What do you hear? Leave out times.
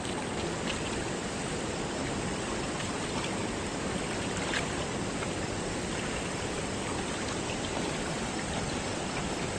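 Steady rush of river water flowing below a dam spillway, with a few faint, light clicks here and there.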